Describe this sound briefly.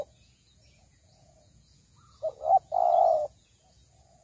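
Spotted doves cooing close by.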